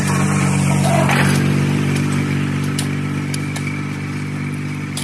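Tractor engine running at a steady speed and slowly getting quieter, with a few light clicks and scrapes of shovels in dirt.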